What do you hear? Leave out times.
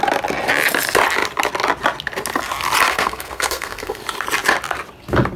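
Stiff clear plastic blister packaging crinkling and crackling as it is pulled and peeled off its cardboard backing card by hand, with irregular crackles and several louder snaps.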